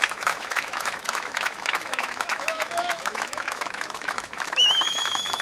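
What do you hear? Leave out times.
Crowd applauding.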